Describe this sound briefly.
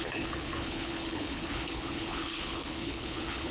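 Chopped vegetables dusted with flour sizzling in olive oil in a stainless steel pot, stirred with a silicone spatula.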